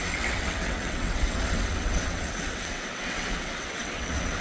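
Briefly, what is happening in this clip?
Train running past on the rails.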